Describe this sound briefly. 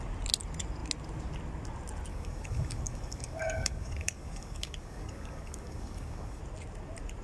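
Cats crunching dry kibble, many small sharp crunches.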